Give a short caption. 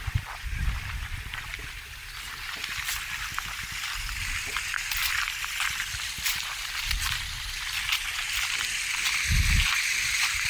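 Waterbirds calling from the bay over a steady outdoor hiss, with short crunching clicks of footsteps on gravel and pebbles.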